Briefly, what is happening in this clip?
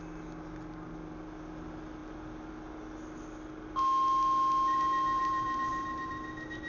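Steady electrical hum of a Docklands Light Railway B07 Stock carriage standing at a platform with its doors open.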